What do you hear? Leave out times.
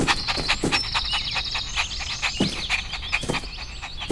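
Outdoor garden ambience of birds chirping and twittering.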